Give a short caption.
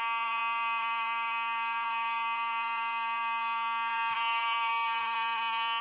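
Federal Signal Model 450D Series C2 fire alarm horn, an electromechanical vibrating horn, sounding one continuous, loud buzzing tone.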